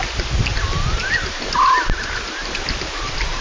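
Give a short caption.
Night-time animal calls at a waterhole: short chirps and trills, and one whistle that rises and falls, over a steady low rumble.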